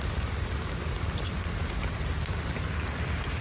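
Campfire crackling under a grill, with scattered sharp pops and one louder pop about two seconds in.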